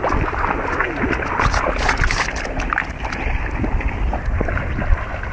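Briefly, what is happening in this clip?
Footsteps squelching and splashing through wet mud and puddles, an irregular run of short wet sounds, over a low rumble of wind on the phone's microphone.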